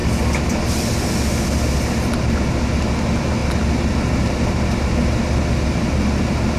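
Cummins ISL inline-six diesel of a 2008 Gillig Phantom transit bus running steadily, a low, even hum heard from inside the bus. A short hiss comes about a second in.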